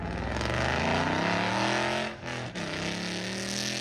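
A car engine accelerating hard away. Its pitch climbs steadily, drops sharply at an upshift a little over halfway through, then climbs again.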